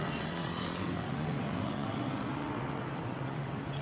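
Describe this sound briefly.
Road traffic noise: motor vehicles running close by.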